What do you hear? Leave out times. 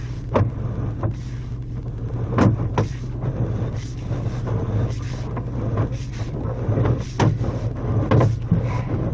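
Sewer inspection camera being pushed through old cast iron drain pipe: a steady low hum with irregular knocks and clicks.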